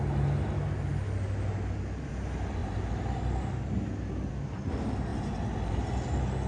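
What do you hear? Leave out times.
Caterpillar 993K wheel loader's diesel engine working under load.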